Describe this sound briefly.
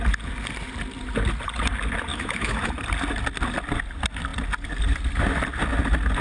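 Wind buffeting an action camera's microphone in a steady heavy rumble, mixed with the continuous rush of water spray as a kiteboard rides fast across the water, its loudness jumping unevenly.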